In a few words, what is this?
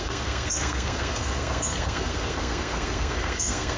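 bird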